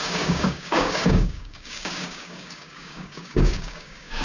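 Items being rummaged and moved around inside a large cardboard shipping box: rustling and shuffling, with a knock about a second in and a sharper thunk about three and a half seconds in.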